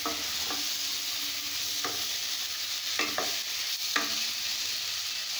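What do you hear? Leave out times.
Sliced button mushrooms frying in hot oil with onion-tomato masala in a non-stick pan.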